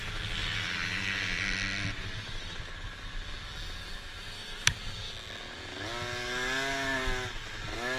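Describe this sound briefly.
Dirt bike engine, heard from the bike itself, revving up and down as it is ridden over a rough dirt course.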